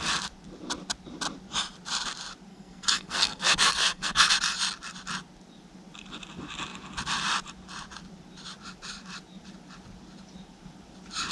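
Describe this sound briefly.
Raccoons eating from dishes: scratchy scraping, clicking and chewing noises in irregular bursts, with short quiet gaps between them.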